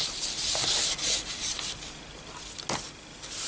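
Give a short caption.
Paper and card being shifted and smoothed by hand on a craft mat: soft rustling and rubbing.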